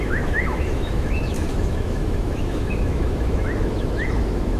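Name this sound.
birds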